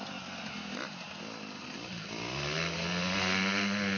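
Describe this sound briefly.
Motocross bike engines revving up and down as the riders race over the dirt track.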